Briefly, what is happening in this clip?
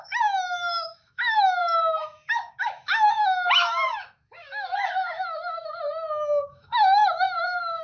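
Small dog howling, a long run of howls each sliding down in pitch, with a girl howling along with it.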